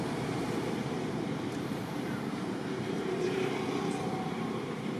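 Steady low rumbling background noise with no distinct events, of the kind made by distant engine traffic or wind.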